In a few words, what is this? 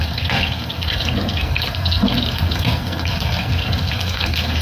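knife chopping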